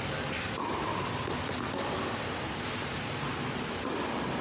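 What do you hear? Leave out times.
Tennis rally on an indoor hard court.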